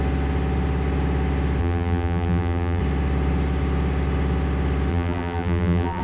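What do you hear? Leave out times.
Engine of a mobile hydraulic machine running steadily at constant speed, a low hum with steady tones.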